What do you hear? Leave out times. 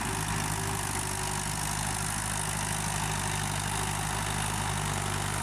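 Mahindra Arjun Novo 605 DI tractor's four-cylinder diesel engine running steadily while pulling a harrow through the field, its note even with no revving.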